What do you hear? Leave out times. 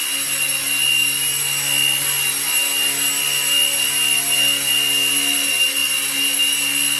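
Micro electric RC helicopter, Align T-Rex 150 mechanics with a T-Motor 1502 brushless motor in a 1/32 JetRanger scale body, flying. A steady high-pitched motor whine runs over a lower rotor hum that keeps swelling and dipping as it manoeuvres.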